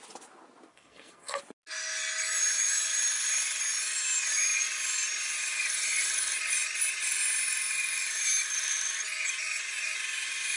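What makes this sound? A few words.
band saw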